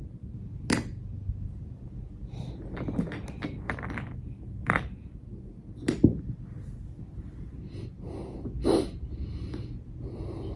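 Toy alphabet blocks clicking and knocking together as a toddler stacks them into a tower: faint, scattered light knocks with a few sharper clacks.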